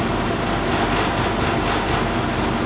Poznan, Grand Theater - vending machine
growling of a snacks vending machine (sony d50)